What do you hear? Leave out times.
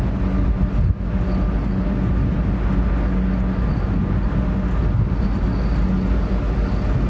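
EMD GP9R diesel-electric locomotive running steadily under load, heard from inside its cab as it hauls a loaded train: a continuous low engine drone.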